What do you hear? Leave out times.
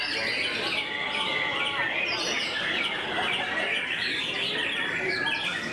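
White-rumped shamas (murai batu) singing over one another in a dense, unbroken stream of quick whistles, trills and harsh chattering notes.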